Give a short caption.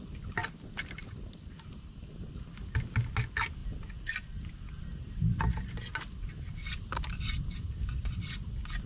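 Knife whittling bamboo into a cup and chopsticks: scattered scrapes and clicks.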